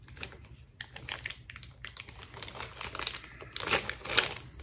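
Irregular crinkling and small clicks of things being handled, louder about four seconds in.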